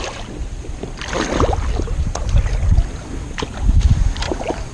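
Shallow creek water splashing and sloshing as a hooked smallmouth bass is drawn in through the water around wading legs. There is a low wind and handling rumble on the microphone and a few short, sharp knocks.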